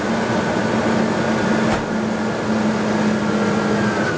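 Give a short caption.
A 2001 Ford Explorer's 4.0-litre SOHC V6 idles steadily while the automatic transmission is run through its gears.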